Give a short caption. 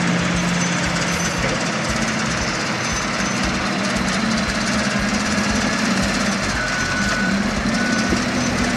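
Diesel engines of heavy earthmoving equipment, an excavator and a wheel loader, running steadily under load while digging and moving soil, with an engine drone that drifts up and down in pitch.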